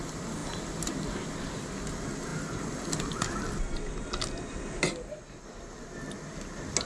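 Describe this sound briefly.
Steady hiss of a gas burner under a pot of fish soup simmering, with scattered light clicks and knocks from handling in the kitchen.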